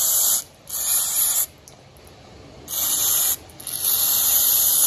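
Aerosol can of mass airflow sensor cleaner hissing in short bursts as it is sprayed onto the sensing elements of a removed, dirty MAF sensor. There are four bursts with short gaps between them, and the last is the longest.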